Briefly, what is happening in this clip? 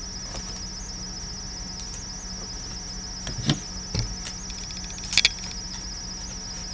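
Crickets chirping as a continuous high, fast-pulsing trill.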